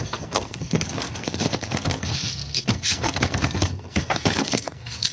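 A rapid, irregular run of sharp clicks and crackles, with a low hum underneath.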